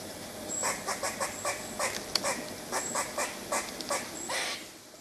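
An animal calling in a rapid string of short, clipped calls, about four a second, starting about a second in and stopping near the end.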